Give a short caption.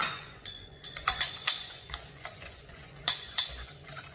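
Wire whisk clicking against a stainless steel mixing bowl as milk is whisked by hand into the batter.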